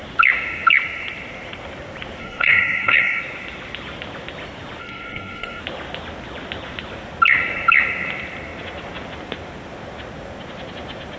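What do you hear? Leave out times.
Lyrebird calling in display: four pairs of loud, short ringing notes.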